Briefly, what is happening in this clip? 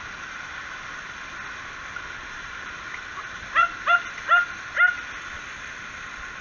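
Rushing mountain stream pouring over rocks, steady throughout.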